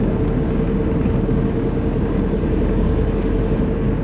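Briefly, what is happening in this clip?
Steady engine drone and road noise heard from inside the cab of a Nissan Navara Outlaw crew-cab pickup driving on a snowy street.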